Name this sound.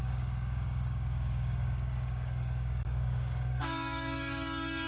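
semi truck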